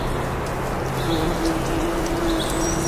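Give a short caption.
Bees buzzing in a steady low hum.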